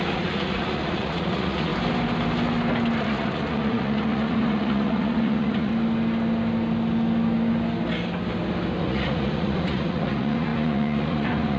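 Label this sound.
excavator engine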